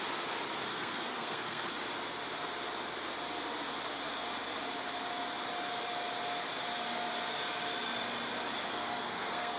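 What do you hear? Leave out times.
Loud, steady din of a bulk carrier's engine room with its machinery running, with a few steady whining tones that fade in and out over the noise.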